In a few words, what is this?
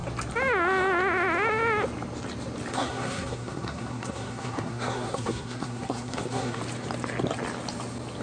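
puppy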